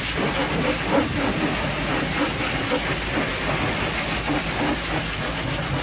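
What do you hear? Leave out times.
High-pressure washer jet spraying onto a tanker truck's metal valve couplings, a steady hiss of water with mist.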